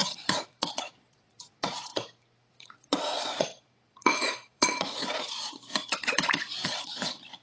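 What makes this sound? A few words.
spoon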